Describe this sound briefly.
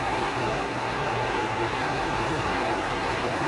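KiHa 183 series diesel railcars idling at a platform.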